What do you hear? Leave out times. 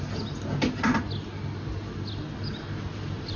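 Cookware being handled in a kitchen: scattered knocks and clinks of pots and a frying pan.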